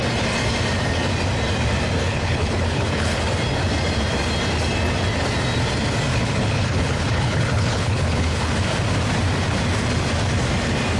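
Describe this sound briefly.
A Norfolk Southern double-stack intermodal freight passing at close range.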